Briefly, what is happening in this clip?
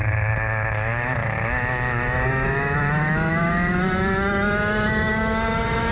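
Racing kart engine pulling hard.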